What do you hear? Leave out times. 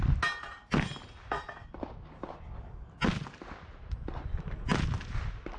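Gunfire from a shooter running a timed practical-shooting stage: a long string of sharp shots, often in quick pairs, with short pauses as he moves between shooting positions.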